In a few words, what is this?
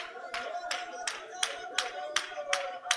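clapping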